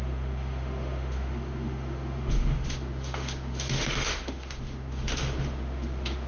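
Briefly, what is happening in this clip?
Excavator's diesel engine running steadily while the building is torn apart.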